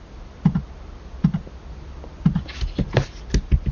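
Computer keyboard and mouse clicks: a few single taps spaced about a second apart, then a quicker run of key presses near the end.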